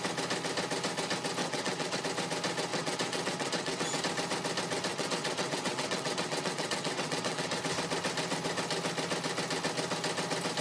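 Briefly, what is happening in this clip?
CNY E900 embroidery machine stitching a design, its needle striking in a fast, even, unbroken rhythm.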